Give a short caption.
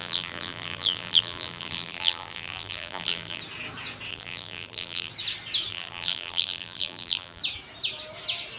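Newly hatched chicks peeping.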